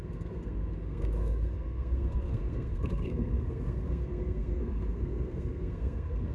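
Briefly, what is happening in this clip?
Car driving, heard from inside the cabin: a steady low rumble of engine and road noise, with a few brief knocks.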